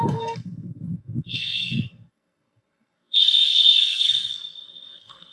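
A high, whistle-like tone that starts suddenly about halfway through and fades away over about two seconds. It comes after a short high burst and some low rumbling.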